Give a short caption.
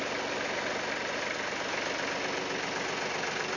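Kubota KL30 tractor's diesel engine idling steadily.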